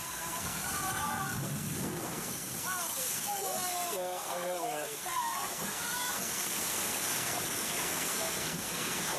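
Steady rush of water from a log flume ride's waterfall and flume channel, with indistinct voices over it for the first half.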